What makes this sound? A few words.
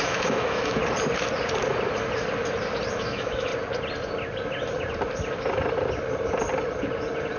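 pelican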